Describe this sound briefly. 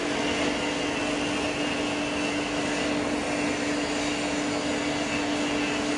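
Foam slicing machine running steadily while cutting a memory foam block into a thin sheet: an even whirring noise with a constant hum.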